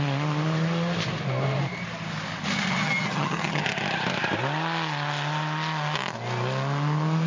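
Rally cars' engines at full throttle as they pass one after another, the pitch climbing and then dropping sharply several times with each gear change.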